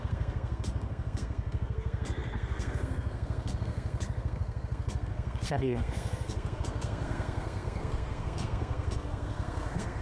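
Motor scooter engine running steadily at low road speed under the rider's camera, a low rumble with a rapid, even pulse.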